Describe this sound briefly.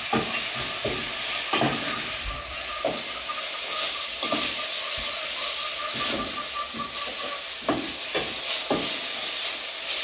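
Collard greens sizzling as they sauté in oil in an aluminium pot, while a wooden spoon stirs them and knocks now and then against the pot.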